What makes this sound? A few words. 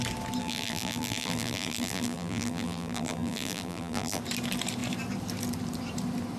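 electric screwdriver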